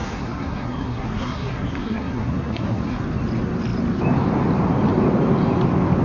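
Boat motor running steadily with a low hum, getting louder about three and a half seconds in.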